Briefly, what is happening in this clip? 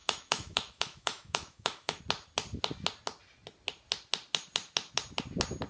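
Steel claw hammer tapping a plaster of Paris mould on concrete, chipping it apart.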